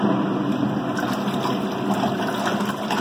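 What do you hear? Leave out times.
Praxis Petit 1.2 kg mini washing machine agitating on its rinse cycle: motor hum under water churning and sloshing around the clothes.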